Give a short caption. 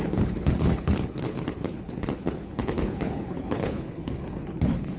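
Fireworks display: volleys of sharp bangs from bursting aerial shells mixed with crackling, coming in waves that swell and ease off several times.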